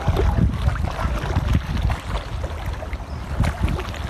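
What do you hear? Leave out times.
Wind rumbling on the microphone, unsteady in loudness, over sea water lapping and splashing in a light chop.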